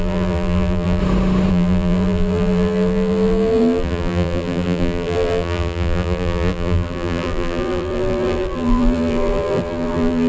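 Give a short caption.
Hyundai Genesis Coupe's 3.8-litre V6 pulling hard on track, heard from inside the cabin. Its pitch climbs slowly and jumps abruptly several times as gears change.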